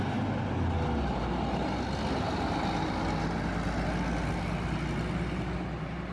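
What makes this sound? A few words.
bus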